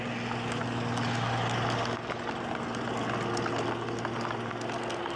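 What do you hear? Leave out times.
Model garden-railway vehicle, a G-scale VW Bus draisine, running along the track.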